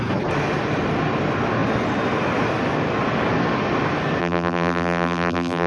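Steady mechanical rumble and hiss of a working port, from truck engines and ship's deck cranes, with a few faint held engine tones.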